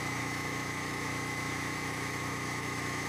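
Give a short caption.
DuroMax dual-fuel portable generator running steadily with no load.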